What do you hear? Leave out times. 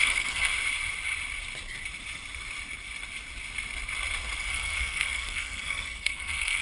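Skis sliding and scraping over packed snow.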